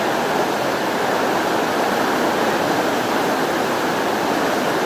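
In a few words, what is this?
river rapids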